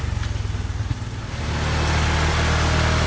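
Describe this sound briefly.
Polaris RZR side-by-side's engine running steadily as it cruises down a gravel trail, a constant drone with the rattle of the ride.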